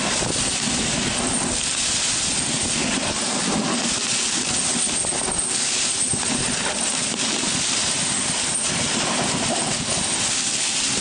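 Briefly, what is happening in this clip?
Dog sled running over rough glacier snow and ice: the runners scrape and rattle continuously, and the unsprung sled frame knocks with many small jolts.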